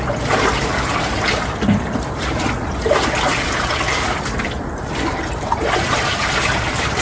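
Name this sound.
pouring water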